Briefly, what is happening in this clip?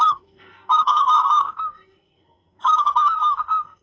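Zebra doves (perkutut) calling.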